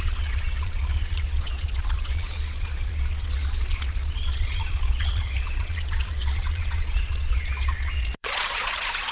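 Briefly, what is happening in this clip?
Small forest stream trickling and burbling. For the first two-thirds there is a strong low rumble under it with faint chirps; after a sudden change it becomes a brighter, even hiss of running water with small clicks.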